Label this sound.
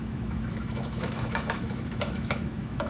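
painting tools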